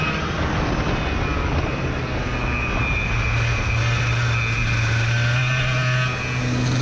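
Racing kart engine running hard at a steady high pitch over wind and road noise on the onboard camera. The engine note dips briefly about six seconds in, then picks up again.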